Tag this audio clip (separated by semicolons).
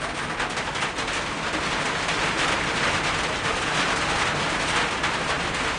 field-recording; nature